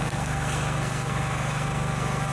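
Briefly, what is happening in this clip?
A motor running with a steady low hum, unchanging in pitch and level, with a few faint clicks on top.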